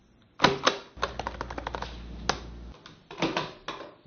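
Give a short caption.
Typing on a laptop keyboard: sharp key clicks, single strikes and short quick runs, at an uneven pace, with a low hum that comes and goes underneath.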